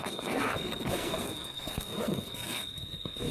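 A padded fabric rifle bag being handled: rustling of the cloth and foam with a few sharp knocks. A steady high whine runs underneath.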